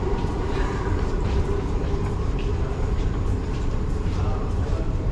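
Metro platform ambience: a steady low rumble with regular walking footsteps and faint voices.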